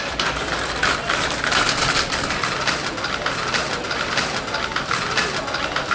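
Wheels and frame of a hand cart loaded with sacks rattling and clattering over stone paving as it is pushed along, a steady run of small knocks with one louder bump about two seconds in.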